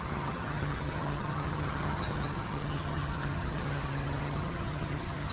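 City street traffic: vehicle engines running close by, with a low rumble that swells about four seconds in as something passes. A thin high-pitched whine sits over the din from about two seconds in.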